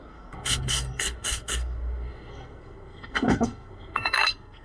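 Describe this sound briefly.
Handling noises from an old engine mount on its metal bracket and a rubber mount being moved about on the car's bodywork.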